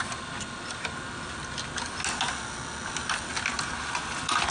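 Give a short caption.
Toshiba VCR's tape transport working through an eject.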